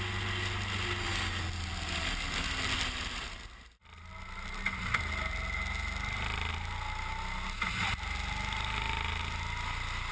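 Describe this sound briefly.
Cruiser motorcycle engine running under way, its revs rising and falling through the bends, over a steady rush of road and wind noise.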